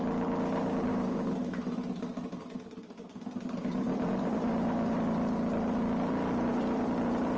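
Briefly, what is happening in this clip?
1965 Evinrude Fisherman 6 hp two-stroke outboard running steadily at a low idle while the idle is being turned down.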